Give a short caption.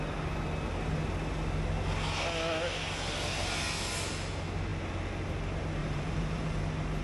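Truck repair shop noise.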